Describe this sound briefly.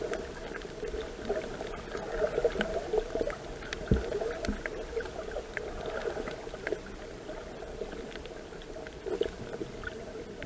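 Muffled underwater noise picked up by a submerged camera.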